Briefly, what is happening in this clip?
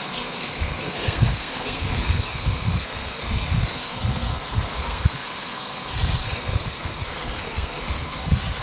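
Natural ambience of a forest clearing.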